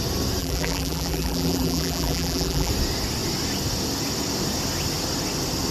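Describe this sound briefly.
Steady high-pitched chorus of insects shrilling in woodland, over a continuous low rumble.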